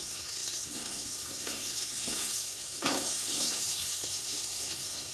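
Potato chunks sizzling as they fry in hot oil in a kadai, a steady hiss. A metal spatula turning them scrapes or knocks against the pan three times.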